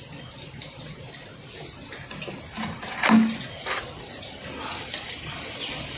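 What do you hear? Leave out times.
Insects trilling steadily in a fast, pulsing high buzz. Now and then sharp knocks and clacks sound out as green bamboo poles are cut and handled.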